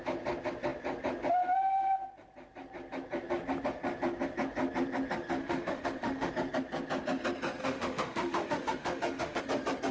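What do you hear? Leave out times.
Steam locomotive working.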